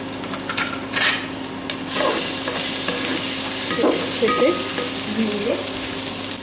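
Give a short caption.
Red chilli, cumin and coriander powder frying in oil with ginger-garlic paste in an aluminium pot, stirred with a spatula that scrapes against the pot.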